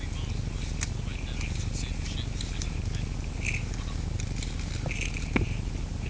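Rustling of dry leaf litter and gear as a player moves and crouches behind a log barricade, with scattered sharp clicks, the loudest about five and a half seconds in.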